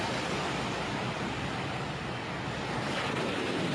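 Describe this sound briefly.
Surf washing onto a sandy beach, with wind on the microphone.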